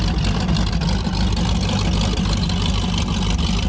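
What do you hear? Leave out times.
Offshore performance powerboat engines idling, a steady low-pitched running sound.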